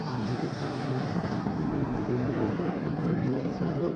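Race car engines running at low, steady revs as cars circle the track, with people's voices chattering over the drone.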